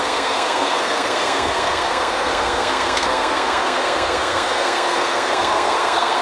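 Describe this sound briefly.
Drilling rig's diesel engines running: a loud, steady mechanical noise with a faint steady whine, growing slightly louder.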